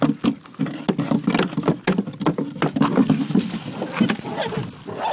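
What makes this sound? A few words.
footsteps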